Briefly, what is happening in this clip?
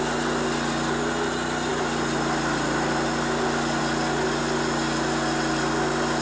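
Vallee Sawmills Green Monster Wide bandsaw mill running steadily under load, its engine-driven band blade cutting lengthwise through a wide maple log.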